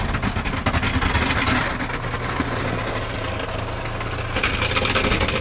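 Engine of a plow vehicle running steadily while it pushes snow with its front plow blade, under a hiss that grows louder near the end.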